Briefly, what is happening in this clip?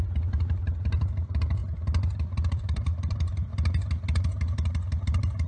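Carbureted 1998 Harley-Davidson Fat Boy's Evolution V-twin.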